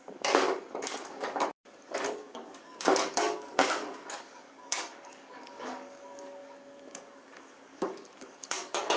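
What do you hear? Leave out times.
A hand saw being taken apart on a metal worktable.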